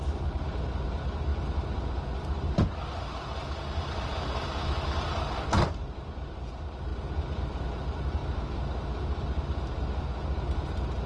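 Steady low rumble of an idling truck heard inside the cab, with two sharp taps about three seconds apart as a wooden spoon knocks against the dishes while sour cream is spooned onto stuffed vegetables.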